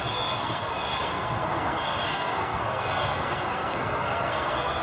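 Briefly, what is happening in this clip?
Small songbirds chirping and twittering in quick, overlapping short notes, over a steady rushing noise that grows louder.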